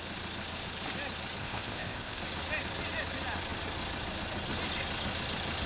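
Steady street traffic noise with a constant low engine hum from nearby motor vehicles.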